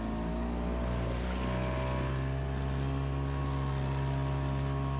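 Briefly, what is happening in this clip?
Yamaha 5-horsepower outboard motor running at full throttle.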